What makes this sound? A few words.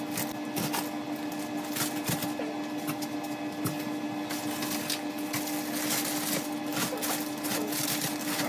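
packing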